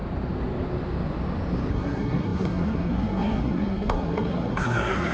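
Steady low rumble of background noise, with a couple of short clicks about four seconds in.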